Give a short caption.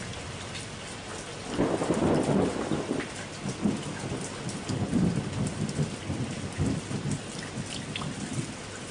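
Steady rain falling on the campsite and the tent fly.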